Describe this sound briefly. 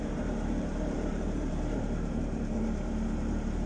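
Boat motor running steadily at an even speed.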